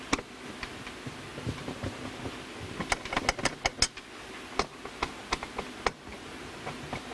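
Scattered sharp clicks and small knocks of a hand screwdriver turning out the screws of a hot tub's plastic control box cover, with the clicks bunched together around the middle.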